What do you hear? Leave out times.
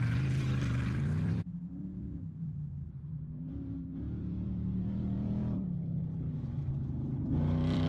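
Off-road race vehicles' engines on a dirt track.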